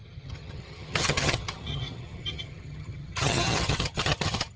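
Pneumatic impact wrench hammering on a truck's wheel nuts in two bursts of about a second each, a second in and again about three and a half seconds in. Each burst opens with a brief rising whine as the tool spins up.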